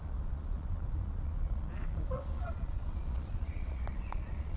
pond walk - Köln, pond walk
evening atmosphere, pond at "stadtwald" park, Cologne, may 29, 2008. - project: "hasenbrot - a private sound diary"